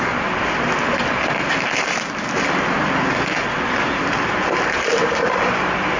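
Plastic wrapping being torn and crinkled off a plastic tumbler by hand: irregular rustling and crackling, with several sharp crackles scattered through it.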